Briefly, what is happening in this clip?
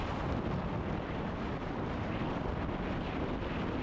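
Wind rushing over a helmet-mounted camera's microphone at speed on a downhill mountain bike run, mixed with tyres on dry dirt and rock and the bike's rattle and clatter.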